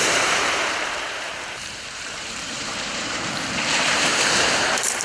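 Waves breaking and washing over a shingle beach, the surf swelling at the start, easing off, then swelling again about four seconds in.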